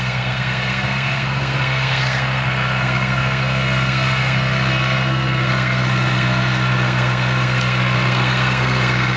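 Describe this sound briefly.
John Deere 2040 tractor's three-cylinder diesel engine running steadily while pulling a loaded grain trailer.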